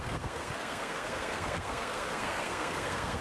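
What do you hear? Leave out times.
Mountain waterfall pouring down a steep granite rock face, a loud, steady rush of falling and splashing water.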